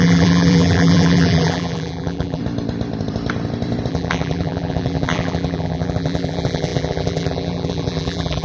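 Two-stroke chainsaw cutting into a white pine trunk, its engine note wavering under load for about two seconds, then dropping suddenly to a quieter, rapid, even idle. Three sharp clicks or knocks, about a second apart, come partway through the idle.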